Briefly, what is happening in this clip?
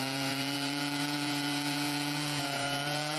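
Gas chainsaw mounted on an Alaskan-style chainsaw mill running under load, ripping lengthwise through a log. A steady high engine note that sags and recovers in pitch several times as the cut's load changes.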